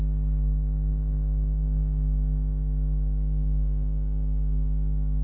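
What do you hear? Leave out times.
Steady electrical mains hum: a loud, unchanging low buzz with no other sound standing out.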